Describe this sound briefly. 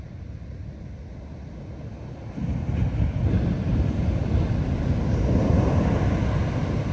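Big ocean waves breaking: a steady wash of surf.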